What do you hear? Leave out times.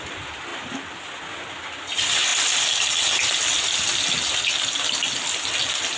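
Small whole fish sizzling in hot oil in a metal wok.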